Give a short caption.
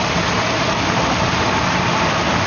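Steady rush of water pouring and splashing into a muddy pool, unbroken and even in loudness.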